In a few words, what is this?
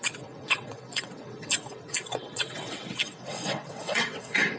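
chopsticks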